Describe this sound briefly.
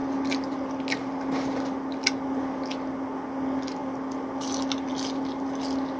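A person biting and chewing french fries close to the microphone, with scattered short clicks. A steady low hum runs underneath.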